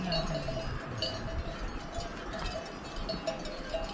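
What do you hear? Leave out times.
Bells on grazing cattle ringing and clanking irregularly, several bells overlapping.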